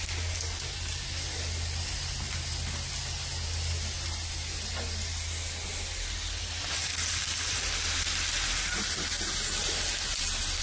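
Oyster mushrooms sizzling in butter in a cast-iron skillet: a steady frying hiss with scattered small pops. It grows louder about six and a half seconds in, as more mushrooms go into the pan.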